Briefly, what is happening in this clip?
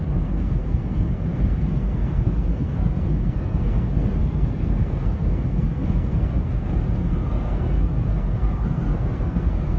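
Steady road noise of a car cruising at highway speed: tyre and wind noise, a deep, even rumble.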